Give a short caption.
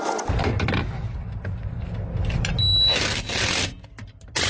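A few light metal clinks.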